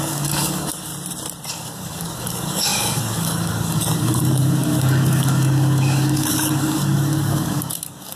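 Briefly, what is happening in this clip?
Rustling and crackling from plants being handled and from the camera rubbing against clothing, with scattered clicks.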